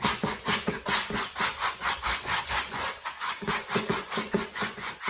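Large blending brush scrubbing back and forth over a gesso-primed canvas to wet it with a little water: a quick, even run of bristly rubbing strokes, several a second.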